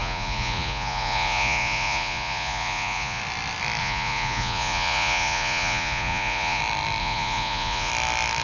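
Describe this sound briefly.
Handheld electric head massager running against the scalp: a steady motor whine over a low vibrating buzz.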